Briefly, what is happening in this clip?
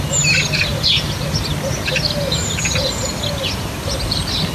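Outdoor birdsong: many quick, high chirps and twitters throughout, with a lower arched call repeating in short groups underneath and a few soft low thumps.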